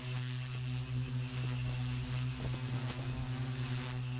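Electric multirotor's motors and 15x5.5 propellers running steadily, heard from a camera on the craft: an even, pitched hum with a faint high whine above it.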